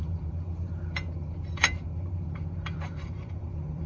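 A few light metallic clinks and ticks as the brake dust shield and caliper hardware are handled behind a new front rotor, the loudest a little under two seconds in, over a steady low hum.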